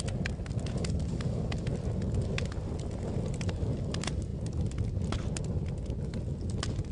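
Wood fire burning with a steady low rumble and scattered sharp crackles and pops, with a few louder snaps near the end.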